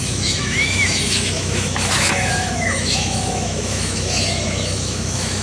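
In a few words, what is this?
page turning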